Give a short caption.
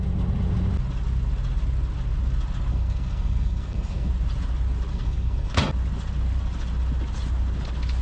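Sailboat's inboard engine running steadily under way.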